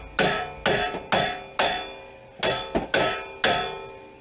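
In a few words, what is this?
hammer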